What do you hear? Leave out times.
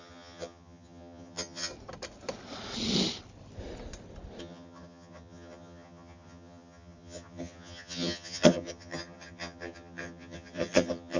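Hand ratchet clicking in runs of quick clicks, with metallic clinks and knocks, as a fastener is turned at the base of the generator's carburetor.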